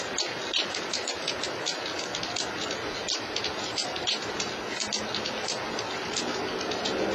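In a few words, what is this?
clicks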